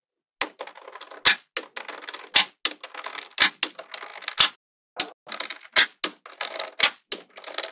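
Small magnetic balls snapping onto a flat grid of magnetic balls: a sharp click about once a second, coming faster in the second half, with a soft clatter of balls shifting and settling between the clicks.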